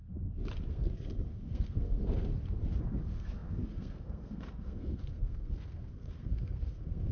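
Wind buffeting the microphone in a steady low rumble that grows louder about half a second in, with faint footsteps on a dirt track.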